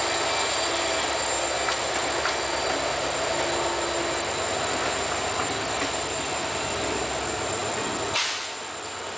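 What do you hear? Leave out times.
EMD WDP-4 (GT46PAC) diesel-electric locomotive approaching with a steady engine whine that builds.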